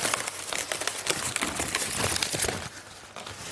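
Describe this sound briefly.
Latex modelling balloons squeaking and rubbing against each other as they are twisted and handled into balloon roses: a busy string of short squeaks and crinkles.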